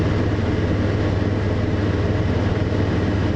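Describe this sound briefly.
Tecnam P92 Echo Super's piston engine and propeller running steadily at cruise power, heard from inside the cockpit.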